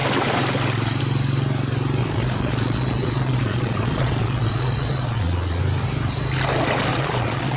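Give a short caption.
Legs wading through shallow river water, splashing in several bursts, over a steady high-pitched insect chorus.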